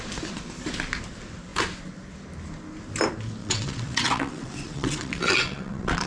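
Footsteps crunching and clinking through loose debris on a rubble-strewn floor: a handful of short, sharp knocks at irregular intervals.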